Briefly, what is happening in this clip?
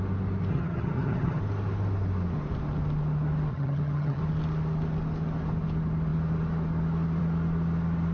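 Vehicle engine droning steadily at road speed over tyre and road noise.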